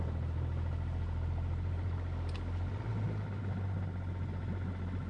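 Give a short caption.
Small boat outboard motor starting after a short high beep.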